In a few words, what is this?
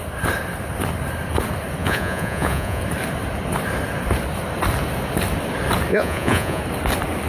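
footsteps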